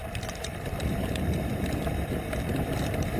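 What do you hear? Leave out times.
Mountain bike riding noise: tyres rolling over dirt and gravel with frame and drivetrain rattle, mixed with wind on the action camera's microphone.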